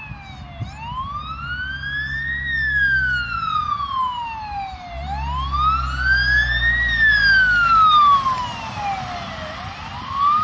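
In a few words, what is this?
siren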